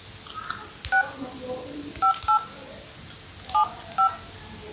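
Smartphone dialer keypad playing DTMF touch tones as a phone number is tapped in: five short two-note beeps, one about a second in, then two quick pairs, with another starting at the end.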